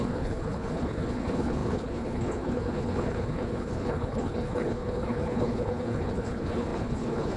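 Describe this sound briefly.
Interior noise of a 30-foot 2004 Gillig Low Floor transit bus under way: engine hum and road noise.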